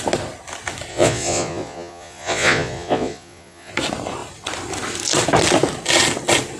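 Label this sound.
rustling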